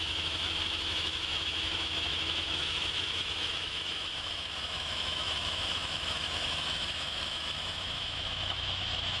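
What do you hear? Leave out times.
Several portable sawmill engines running at once in a steady mechanical drone, with a constant high hiss over it.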